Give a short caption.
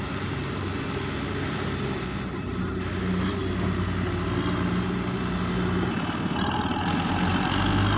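Kubota M6040SU tractor's four-cylinder diesel engine running under load as the tractor churns through deep mud, growing steadily louder as it comes close.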